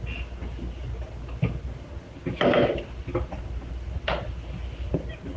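Scattered light taps and knocks of a pen writing on an interactive whiteboard, with one louder knock a little under two and a half seconds in.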